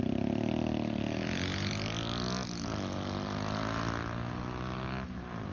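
Yamaha YBR 125G's single-cylinder four-stroke engine through a modified SC Project-style cut exhaust, loud as the bike pulls away hard, its note rising and falling with brief breaks about two and a half and five seconds in.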